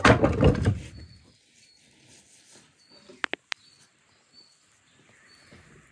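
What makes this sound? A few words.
firewood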